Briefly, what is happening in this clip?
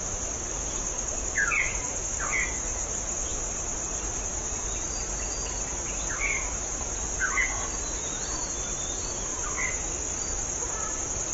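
Forest insects keep up a steady high-pitched drone.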